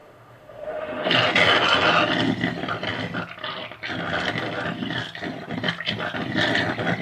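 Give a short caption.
Water rushing and sloshing as clothes are washed.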